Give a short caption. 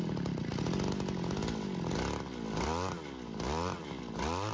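Mitsubishi TL261 26cc two-stroke backpack brush cutter engine being revved.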